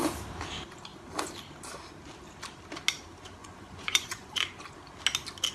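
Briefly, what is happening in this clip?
Close-up eating sounds: chewing and lip-smacking on vegetables from a sour shrimp soup, with short sharp clicks scattered irregularly throughout.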